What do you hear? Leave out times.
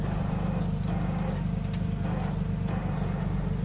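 Tow truck's engine running steadily while its winch drags an SUV up out of a ditch.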